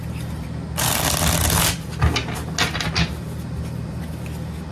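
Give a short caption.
A deck of tarot cards being shuffled by hand.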